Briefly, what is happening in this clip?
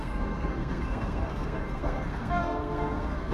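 Freight cars of a train rolling past at close range: a loud, steady rumble of steel wheels on the rails.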